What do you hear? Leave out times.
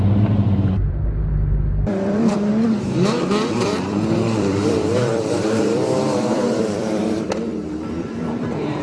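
Several wingless sprint cars racing on a dirt oval, their engines rising and falling in pitch as they power through the turns. The sound breaks off and changes abruptly a few times.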